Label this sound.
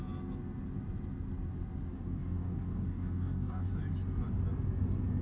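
car interior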